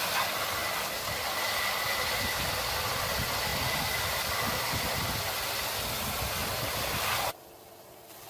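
Bench belt sander running, with a wooden pallet board pressed against the moving belt being sanded: a steady grinding rush with a faint high whine. About seven and a half seconds in it cuts off abruptly to a much quieter steady background.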